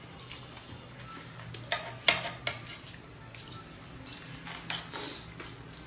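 Eating sounds at a meal of curry and rice: scattered light clinks of cutlery against a plate and soft chewing, with a sharper clink about two seconds in and again near the end.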